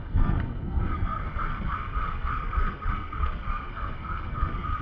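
Ultralight spinning reel being cranked to retrieve the lure, giving a light rhythmic tick about three times a second from about a second in, over a low rumble of wind on the microphone.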